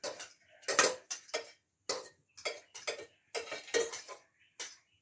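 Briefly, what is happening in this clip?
Metal spoon clinking and scraping against a stainless steel cooking pot as noodles are stirred.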